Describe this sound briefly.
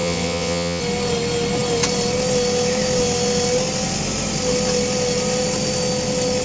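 JCB 3DX backhoe loader's diesel engine running steadily under load with a steady whine as the backhoe arm digs wet sandy soil, and a few faint knocks from the bucket.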